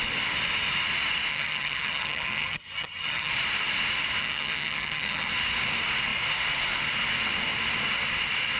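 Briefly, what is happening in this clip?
High-performance powerboat running at speed through choppy water: a steady, loud rush of engine noise and wind on the deck-mounted camera.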